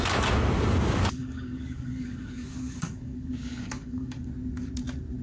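Aluminium extension ladder being handled, with a brief rattle, over steady outdoor rumble and hiss. About a second in this gives way to a quiet room with a faint steady hum and a few light, sharp clicks.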